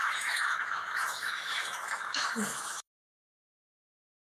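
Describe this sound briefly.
Wooden spatula stirring and tossing macaroni and vegetables in a frying pan: a wet, scraping stir with a few sharp clicks.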